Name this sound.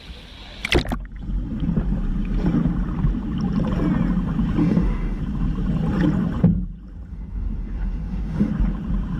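underwater water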